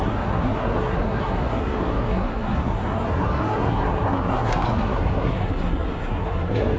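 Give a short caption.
A car driving: steady road and tyre noise with a low engine rumble underneath.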